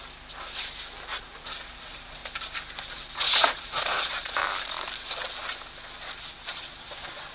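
Two African elephant bulls sparring, making a run of scrapes and crackles. The loudest, a raspy scrape about three seconds in, comes as their tusks meet.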